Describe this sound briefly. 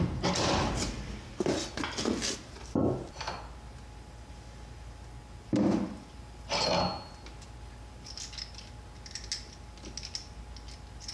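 Scattered metal clanks and clinks of hand tools and parts against a semi truck's drive-axle wheel hub as its bearing and seal are taken out.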